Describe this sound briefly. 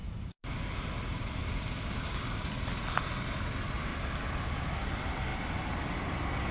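Motor vehicle running, a steady engine hum with road noise.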